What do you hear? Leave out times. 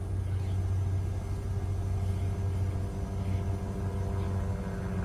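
Airplanes flying over.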